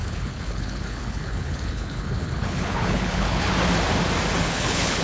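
Hurricane wind and driving rain, a steady rushing noise with a low rumble, which swells sharply about halfway through as a stronger gust comes in.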